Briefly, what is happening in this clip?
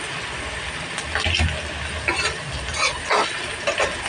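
Spatula scraping and knocking against an aluminium kadai while onions and whole spices are stirred in oil with turmeric, over a faint steady sizzle. The scrapes come irregularly.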